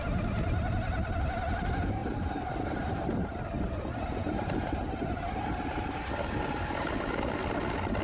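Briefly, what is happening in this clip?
Electric drive motor and gearbox whine of a CrossRC BC8 RC truck towing a loaded trailer.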